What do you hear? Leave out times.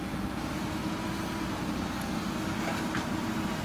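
Diesel engines of a JCB 3DX backhoe loader and a tracked excavator running steadily under digging load, with a few sharp knocks.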